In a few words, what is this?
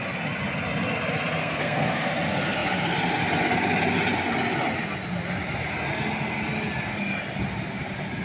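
wheel loader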